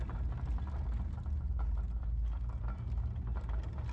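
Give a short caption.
Casters under a wooden crate cradle carrying an aluminium jet boat rolling over a driveway: a heavy steady rumble with scattered clicks and rattles.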